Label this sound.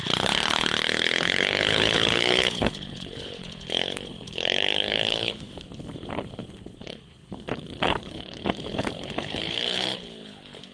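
dirt bike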